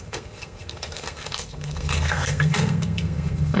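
Scattered faint clicks and taps of long acrylic nails on a plastic lipstick case as it is handled and its cap pulled off.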